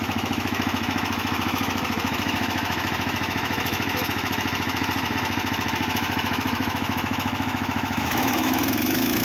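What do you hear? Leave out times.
Ducar SM310 portable bandsaw mill's small engine running steadily.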